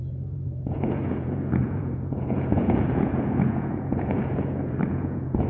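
Fireworks crackling in dense rapid volleys of pops, starting about a second in, easing briefly and surging again near the end, over a low steady hum.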